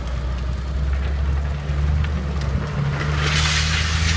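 Drift trike's hard rear wheels sliding sideways on the car park's concrete floor, a loud hissing scrape that starts about three seconds in and lasts just over a second. Under it runs a steady low rumble of the vehicle towing the trike on a cable.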